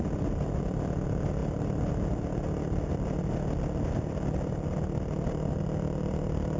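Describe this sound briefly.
Kawasaki ER-5's parallel-twin engine running steadily and loud through a short Delkevic Mini 8-inch slip-on exhaust while the motorcycle is ridden along.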